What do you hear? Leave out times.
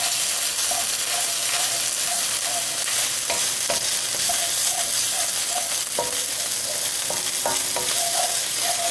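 Diced onion, red pepper, garlic and ginger sizzling in hot oil in a pan while being stirred, the utensil lightly scraping and clicking against the pan.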